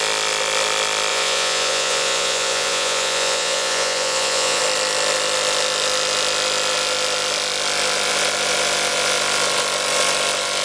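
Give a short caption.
DM1 model two-cylinder steam engine hissing steam.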